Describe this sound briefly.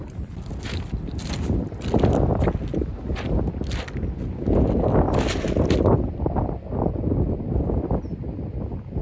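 Strong wind buffeting the microphone.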